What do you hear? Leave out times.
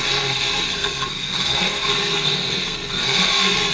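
Ferrari 488 Pista's twin-turbo V8 revving up and down several times, heard through a TV's speakers.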